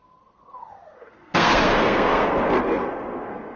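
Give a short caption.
An incoming shell whistles, falling in pitch.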